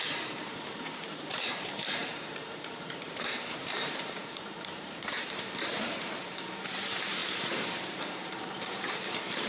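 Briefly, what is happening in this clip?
Automatic kitchen-roll plastic-film packing machine running.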